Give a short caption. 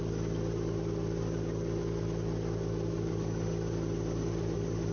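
Riverboat's diesel engine running steadily at cruising speed, heard from on board: a constant low hum made of several steady tones, with the rush of water and wind beneath it.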